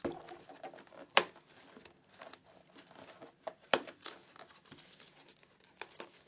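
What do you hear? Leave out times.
Hands pulling the fabric-covered foam cheek pads and liner out of a full-face motorcycle helmet: fabric rustling and crinkling with scattered sharp clicks and knocks.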